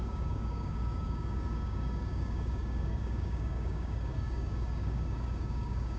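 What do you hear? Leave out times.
Helicopter in flight heard from inside the cabin: a loud, steady low rumble with a few thin, steady whining tones above it.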